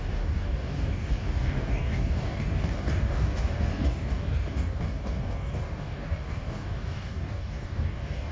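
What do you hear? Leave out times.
Enclosed autorack freight cars of a Canadian National train rolling past: a steady low rumble of steel wheels on the rails.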